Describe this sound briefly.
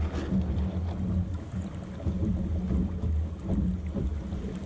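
Wind buffeting the camera's microphone in a heavy low rumble, with water rushing along the hull of a sailboat under way.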